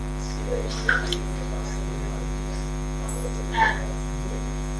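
Steady low electrical mains hum on the recording, with a couple of faint brief sounds about a second in and just before four seconds.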